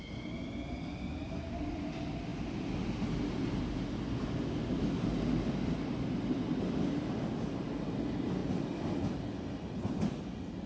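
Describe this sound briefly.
Metro train pulling out of an underground station.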